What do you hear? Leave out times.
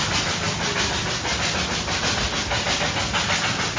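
Darjeeling Himalayan Railway steam locomotive working hard with a heavy three-coach train: a rapid, even beat of exhaust chuffs over steam hiss, with a rumble of wheels on rails underneath.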